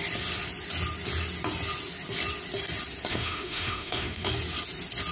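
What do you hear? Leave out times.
Wooden spatula stirring and tossing puffed rice in a metal pan: a steady dry rustle of the grains, with frequent scrapes and taps of the spatula against the pan.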